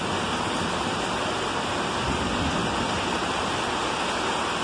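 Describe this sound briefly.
Heavy rain pouring down in a thunderstorm, a steady even hiss, with water running off the roof edge.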